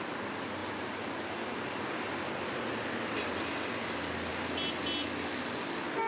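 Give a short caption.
Steady road traffic on a busy multi-lane road.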